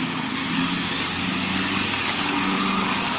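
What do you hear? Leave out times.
A steady engine drone in the background.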